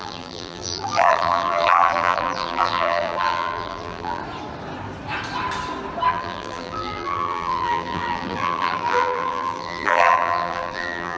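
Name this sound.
dog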